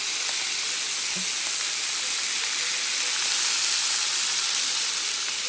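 Jumbo shrimp sizzling in a preheated frying pan just after being tipped in: a steady hiss that swells a little about three and a half seconds in.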